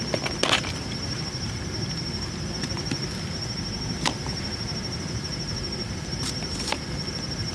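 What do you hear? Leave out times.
A steady, high-pitched insect trill runs throughout, with half a dozen sharp clicks and taps at irregular moments from camp gear being handled.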